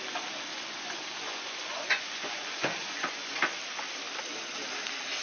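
Food frying with a steady sizzle, broken by a few sharp clicks and knocks, loudest at the end.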